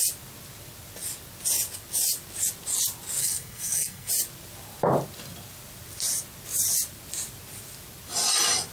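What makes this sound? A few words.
utensil on cake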